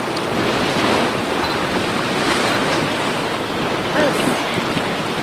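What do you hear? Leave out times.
Steady rushing, jet-like roar of the Churning Cauldron hot spring churning and venting, an even surf-like noise.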